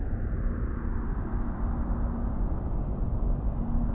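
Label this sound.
drone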